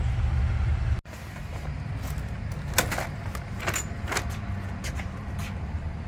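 Clicks and knocks of a large wooden double door's metal handle and latch being worked, then the door pulled open. Before that, a steady low rumble cuts off abruptly about a second in.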